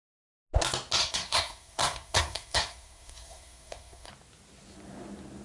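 Handling sounds from unboxing a MacBook Air: a quick run of about eight sharp clicks over two seconds, then a few faint ticks and a soft rustle as the laptop is lifted from its box.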